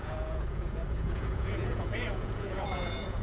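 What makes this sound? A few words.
rumble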